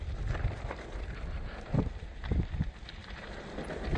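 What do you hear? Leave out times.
Mountain bike descending a rocky trail at speed: tyres rolling and crunching over rock and dirt, with frequent knocks and rattles from the bike, and wind buffeting the microphone.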